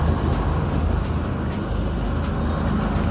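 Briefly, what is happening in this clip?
Steady low rumble of street background noise, even in level throughout.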